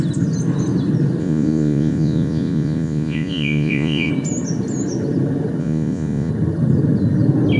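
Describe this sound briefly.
Male Japanese thrush singing.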